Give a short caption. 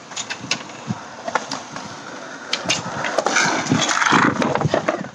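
Skateboard wheels rolling over concrete.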